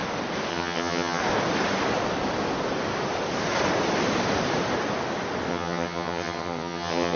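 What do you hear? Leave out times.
Ocean surf: waves breaking and washing in, a continuous rushing wash that swells louder a few times as waves break.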